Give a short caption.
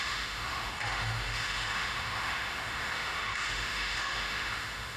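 Distant ice hockey play heard in the rink: a steady hiss with about five sharp clacks of sticks, puck or boards.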